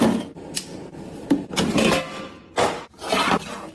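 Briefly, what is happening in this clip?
Food-preparation sounds: a knife and spoon clinking and scraping against a bowl, a jar and a board, in many short sharp bursts with quieter gaps between.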